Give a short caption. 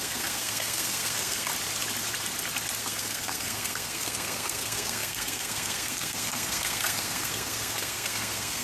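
Pond water running and trickling steadily into the pond.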